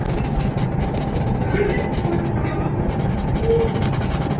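Felt-tip marker scratching across sketchbook paper in quick back-and-forth strokes while colouring in, with a short pause just before the three-second mark.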